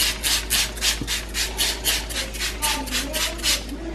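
Trigger spray bottle of water misting over bread dough, the trigger pumped quickly, about four short hissing squirts a second. The spraying stops a little before the end.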